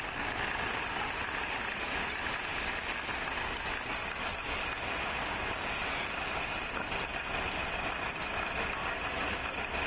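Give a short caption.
A powered wood lathe runs steadily while a hand turning tool cuts a spinning wooden handle blank, giving a continuous scraping hiss over the machine's running noise.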